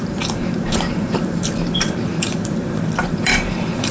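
Close-miked chewing of a mouthful of food: a string of small wet mouth clicks and smacks, with one sharper, louder click about three and a half seconds in, over a low steady hum.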